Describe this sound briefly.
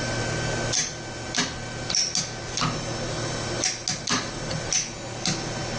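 Irregular sharp metallic clicks and taps from a homemade automatic lathe chuck being handled, its metal parts knocking together.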